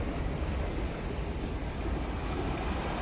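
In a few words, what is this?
sea waves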